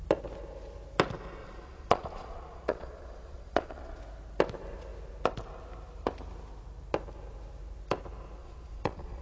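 Slow, even footsteps of a woman walking on a hard floor, about one step a second, each step a sharp click that echoes through a large, empty concert hall.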